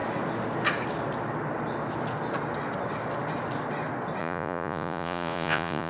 Soundscapes > Urban
Every morning I feed a group of crows in my neighborhood. Usually they are more vocal but they don't care for the microphone even though it is hidden inside. This is the crows swooping in and landing on the fire escape where the food is, you can also hear the little tinking when they pick something out of the bowl.
ambience, birds, caw, city, crows, field-recording, life, traffic, urban, wings